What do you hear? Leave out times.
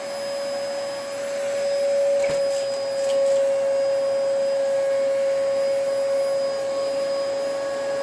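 Dyson upright vacuum cleaner running steadily with a constant high motor whine, as it is pushed through a mess-test pile of debris on carpet. Several short crackling rattles.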